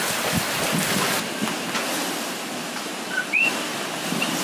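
A coqui frog gives its two-note call once, about three and a half seconds in: a short lower 'ko' then a higher rising 'kee'. Behind it is a steady hiss of wind and rain.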